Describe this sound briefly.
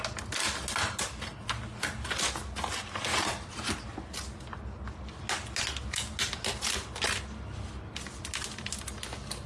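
Plastic packaging crinkling and crackling as a resealable pouch is handled and opened, in irregular clusters of sharp crackles.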